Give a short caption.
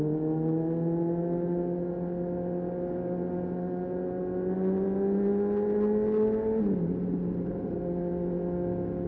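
Honda CBR600RR inline-four sportbike engine through a Leo Vince exhaust, heard on board.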